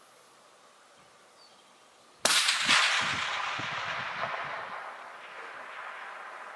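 A single shot from a suppressed Remington 700 in .308 Winchester, about two seconds in. It is followed by a long rolling echo off the valley that fades over about four seconds.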